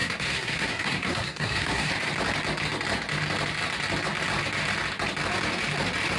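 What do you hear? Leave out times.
A long string of firecrackers burning down, a continuous rapid crackle of small bangs that runs on without a break.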